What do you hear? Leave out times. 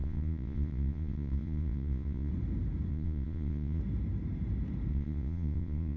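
Airliner cabin noise from a window seat over the wing on final approach, flaps extended: a steady low rumble of engines and airflow, with a faint high whine.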